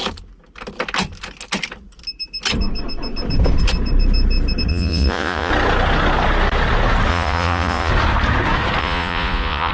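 Keys jangling and clicking in the ignition of an Adria motorhome, a high pulsing beep, then the starter cranks and the engine starts about two and a half seconds in, then runs steadily.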